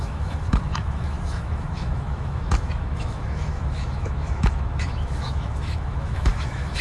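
Inflatable beach ball bouncing on the ground: a light thud every one to two seconds, the loudest near the end, over a steady low rumble.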